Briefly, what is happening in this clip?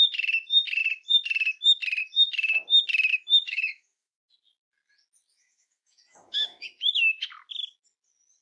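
Asian pied starling (jalak suren) calling loudly.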